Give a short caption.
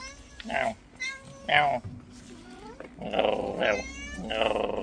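Domestic tabby cat meowing repeatedly.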